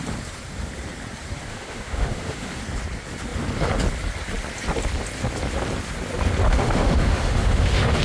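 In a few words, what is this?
wind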